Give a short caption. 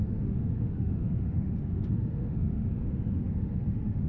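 Steady cabin noise inside a Boeing 787-9 airliner in flight on its approach: an even, low rumble of airflow and engines heard through the fuselage, with no change in level.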